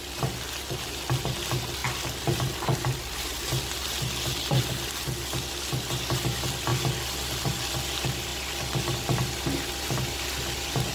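Sliced chicken, onion, peppers and cabbage sizzling in an oiled frying pan on high heat, with a wooden spatula stirring through them and making frequent light knocks and scrapes against the pan.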